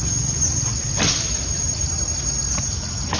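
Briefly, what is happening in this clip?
A steady, high-pitched drone of insects, unbroken throughout, with scattered light clicks and rustles over it.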